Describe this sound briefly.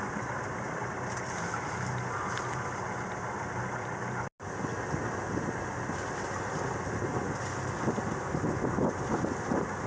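A boat's engine running steadily.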